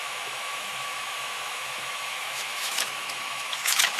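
Creality Ender 3D printer's hotend cooling fan running steadily with a faint whine. From about two and a half seconds in, a sheet of paper scratches and rustles as it is dragged under the nozzle, loudest about three and a half seconds in. The nozzle is set too tight and jams the paper.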